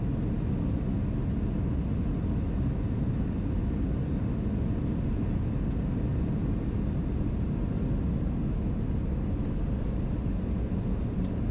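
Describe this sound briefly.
Airbus A320 cabin noise on final approach, heard inside the cabin by the wing: a steady low rumble of the jet engines and airflow, with no breaks or changes.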